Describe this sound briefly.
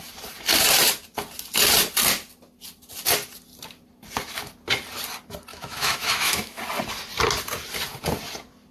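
A cardboard mailer box being torn open by hand.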